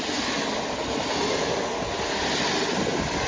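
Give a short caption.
NS VIRM double-deck electric train running past close along the platform, a steady rush and rumble of wheels on the rails.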